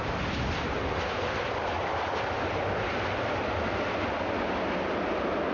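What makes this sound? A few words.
jet engine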